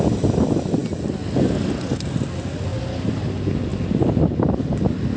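Wind rumbling on the microphone of a camera on a moving bicycle, mixed with the steady noise of road traffic.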